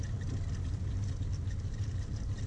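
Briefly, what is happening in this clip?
Cockpit noise of a single-engine piston light aircraft on final approach and landing rollout: a steady, loud drone of engine and airflow.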